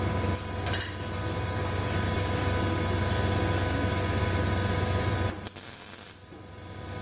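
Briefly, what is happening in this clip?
MIG welder arc running on a steel bracket in separate bursts.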